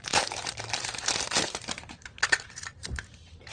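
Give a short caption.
Cellophane plastic wrap crinkling and tearing as it is pulled off, in two long stretches.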